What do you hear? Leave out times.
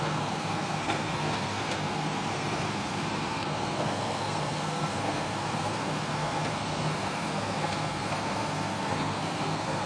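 1988 Isuzu Trooper's engine running steadily at low speed, a constant hum heard from inside the cabin.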